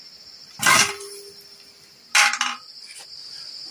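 A vegetable dropped into a stainless steel bowl, a clink with a short metallic ring about a second in. A second, duller knock comes near the middle, over a steady high chirping of crickets.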